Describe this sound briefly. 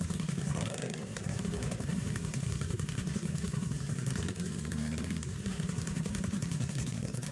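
ATV engines running and revving in repeated rises and falls in pitch.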